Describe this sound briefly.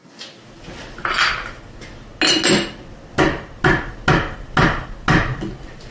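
Scattered light metallic clicks and clinks as steel parts are handled at a three-jaw lathe chuck holding a square bar.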